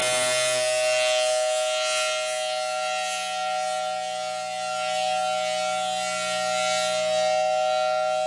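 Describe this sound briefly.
1970s Federal Sign & Signal Thunderbolt 1000T civil defense siren sounding its steady alert tone during a full three-minute test: a loud, held note that does not rise or fall in pitch, swelling and fading slightly as the rotating horn sweeps round.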